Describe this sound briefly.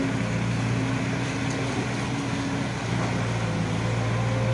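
Volvo EC210 crawler excavator's diesel engine running steadily with a constant hum while the machine digs.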